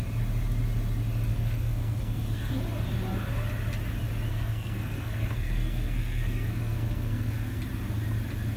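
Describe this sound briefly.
Chevy Tahoe's V8 engine running low and steady, heard from inside the cabin as the SUV rolls slowly forward.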